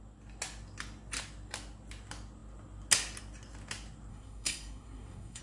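Sharp clicks and clacks of a steel branch-holder attachment being handled and fitted onto the plastic nose of a cordless garden saw, metal knocking on plastic and metal, with the loudest click about three seconds in.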